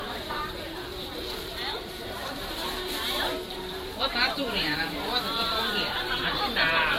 Ln., Sec., Hai’an Rd., Tainan City - Market Shop Street
Walking in the market, Market Shop Street
West Central District, Tainan City, Taiwan, 18 February 2017, ~10:00